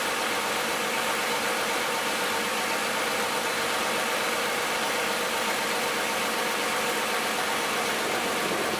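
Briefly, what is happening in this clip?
A 2010 Toyota Camry's 2GR-FE 3.5-litre V6 idling steadily while still warming up after a cold start, at about 158,000 miles, heard from in front of the car with the hood up.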